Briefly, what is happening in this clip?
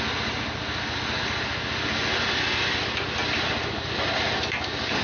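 An engine running steadily under load as the bent truck bumper is pulled straight.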